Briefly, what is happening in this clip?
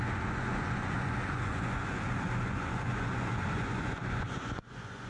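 Touchless automatic car wash gantry spraying high-pressure water over a pickup's roof and a rooftop cargo bag, a steady rushing hiss of spray with a low rumble under it, heard up close in the spray.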